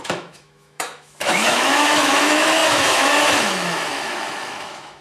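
Electric mixer-grinder pulsed briefly to grind cooked spinach, potato and green chillies into a coarse purée. A few handling clicks, then the motor starts about one and a half seconds in, runs with its pitch wavering under the load, and winds down near the end.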